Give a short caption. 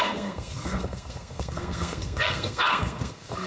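Smooth collie barking.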